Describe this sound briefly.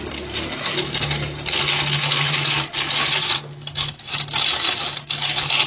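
Small plastic seasoning sachets crinkling and rustling in the hands as they are snipped open with scissors and squeezed out into a small plastic bowl. The crackling comes in several bouts with short pauses between.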